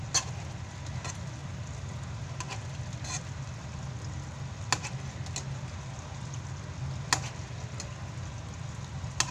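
A spoon knocking and scraping against a pan of chicken cooking in turmeric adobo sauce: several sharp clicks spread out, over sizzling and a steady low hum.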